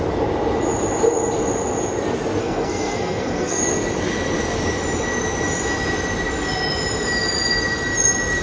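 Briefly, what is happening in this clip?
Glasgow Subway train running into a station out of the tunnel, with steady running noise.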